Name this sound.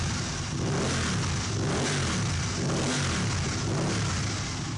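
motorcycle engine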